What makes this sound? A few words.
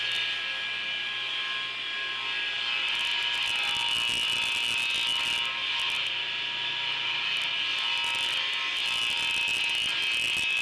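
table saw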